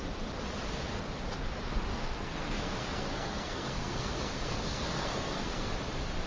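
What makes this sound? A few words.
surf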